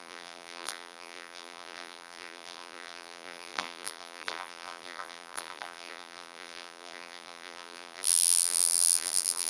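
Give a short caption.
Poljot Signal mechanical alarm-watch movement being handled, with scattered small clicks of the crown and works.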